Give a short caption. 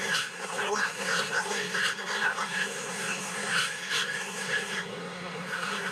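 Wood lathe turning a wooden blank at about 1800 RPM while a carbide-tipped turning tool takes small scraping cuts, rough-rounding the blank. Uneven scraping of the cutter on the wood over a steady hum.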